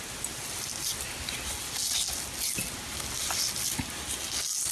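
Hands squeezing and rubbing a crumbly mixture of ground wheat flatbread, ghee and jaggery in a glass bowl: faint, grainy rustles in several short bouts, the loudest near the end.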